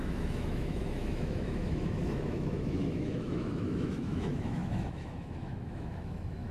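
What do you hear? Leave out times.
Jet airliner engines running, a steady loud rush of engine noise with several abrupt jumps in level.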